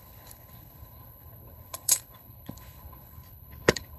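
Two sharp metallic clinks, a little under two seconds apart, from the oil filter cover's bolts and cover on a dirt bike engine being removed by hand.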